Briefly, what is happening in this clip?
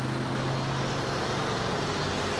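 Steady road traffic: cars and trucks driving past.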